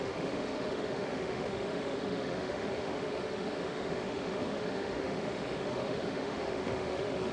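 Oxyhydrogen (HHO) generator running: a steady whirring hum with a constant mid-pitched tone.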